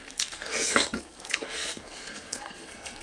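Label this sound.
chewing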